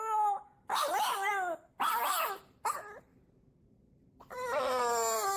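French bulldog howling: a run of short, wavering calls, then a longer call falling in pitch near the end.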